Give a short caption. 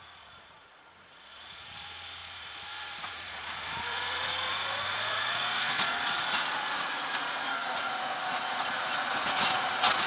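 Homemade tractor's VAZ-2101 four-cylinder petrol engine running under load while pushing snow with a front blade. Its pitch rises and falls as it revs up and eases off. It gets louder as the tractor comes closer.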